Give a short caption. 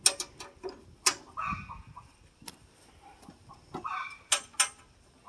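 A few sharp metallic clicks and knocks from hand work on a Woodland Mills HM122 bandsaw mill with its engine stopped, with short pitched calls, like an animal's or a voice, heard now and then between them.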